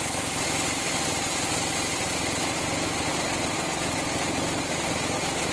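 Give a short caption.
Large band sawmill running steadily, its blade cutting lengthwise through a big hardwood log.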